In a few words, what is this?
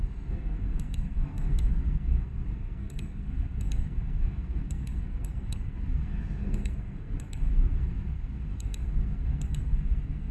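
control clicks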